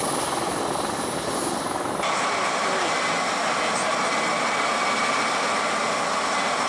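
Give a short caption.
MV-22 Osprey tiltrotors running on the ground, with a dense steady rotor and turbine noise.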